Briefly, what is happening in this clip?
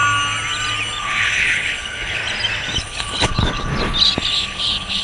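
Electric motor and propeller of a UMX Cessna 182 micro RC plane whining in flight, the pitch slowly wavering up and down as it banks, passes and changes throttle.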